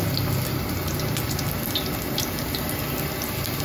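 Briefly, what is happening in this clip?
Slab of pork deep-frying in a wok of hot oil: a steady sizzle with scattered crackling pops.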